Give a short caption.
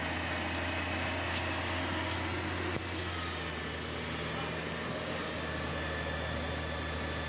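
Lorry's diesel engine running steadily to drive a truck-mounted knuckle-boom crane's hydraulics.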